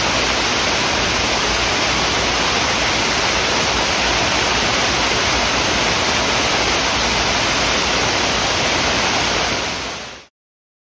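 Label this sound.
rain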